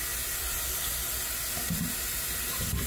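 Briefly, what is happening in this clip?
A steady high hiss runs throughout, with scattered knocks of a knife on a wooden cutting board as potatoes and onion are cut.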